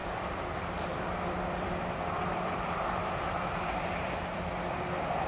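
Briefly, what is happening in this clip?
Steady low drone of an approaching LDH 125 diesel-hydraulic locomotive's Caterpillar engine running, between blasts of its horn.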